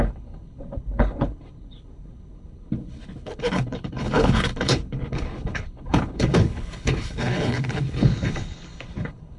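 Manual window winder on a car door being turned by hand, the glass sliding in its channel with a rasping scrape and scattered clicks. The loudest click comes about six and a half seconds in.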